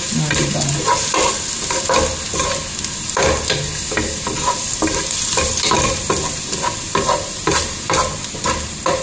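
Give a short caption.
Wooden spoon stirring and scraping chopped garlic as it sizzles in a little hot oil in a nonstick pot, with frequent light knocks against the pot.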